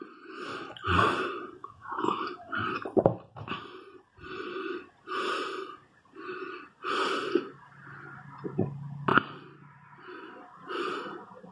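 A person's breathing and mouth sounds while tasting a fizzy soda: short breaths about once a second, with a few sharp lip-smacking clicks.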